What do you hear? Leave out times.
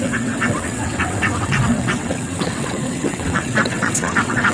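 A flock of domestic ducks quacking.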